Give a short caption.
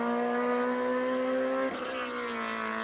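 Rally car engine at high revs.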